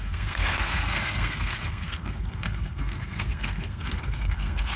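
Leaves and twigs rustling as a hand pushes through dense undergrowth, with a few sharp snaps: two just under half a second in and one about three and a half seconds in.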